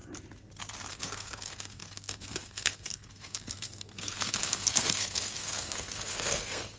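Plastic shrink wrap being torn and crumpled off a Blu-ray box set: a dense crinkling and crackling that stops near the end.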